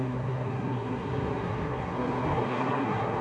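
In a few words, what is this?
engine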